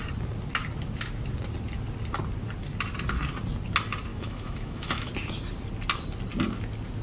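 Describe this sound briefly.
A cat eating wet food from a plastic tray: irregular small smacking and chewing clicks, several in quick runs, over a low steady hum.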